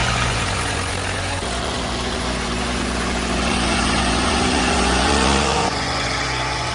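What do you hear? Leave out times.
Swaraj 855 FE tractor's three-cylinder diesel engine running under load while pulling a disc harrow through ploughed soil.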